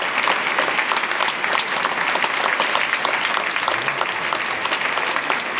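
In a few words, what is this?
audience applause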